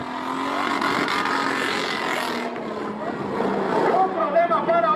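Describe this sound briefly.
Off-road 4x4 engine revving hard as it pushes through deep mud, its pitch rising and falling again and again, with spectators' voices underneath.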